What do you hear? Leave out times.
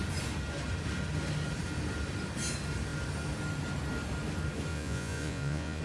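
Freight cars of a passing train (covered hoppers and coil cars) rolling by at close range: a steady rumble of wheels on rail with a thin, high wheel squeal held throughout, and a couple of brief sharper squeals.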